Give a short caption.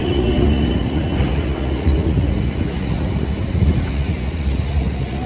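Class 455 electric multiple unit moving past along a station platform.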